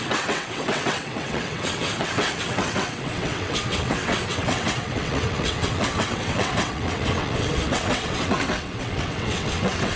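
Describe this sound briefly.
Container freight train's flatcars rolling past at speed, the wheels clicking over the rail joints in a loud, continuous clatter.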